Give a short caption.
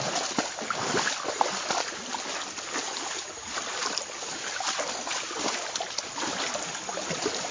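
Shallow stream water splashing and swishing as people wade through it, over the steady rush of the flowing stream.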